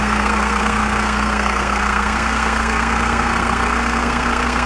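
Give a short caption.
Diesel engine of a wheel loader running under load as it dumps snow into a dump truck, a steady low drone whose pitch rises and falls a little.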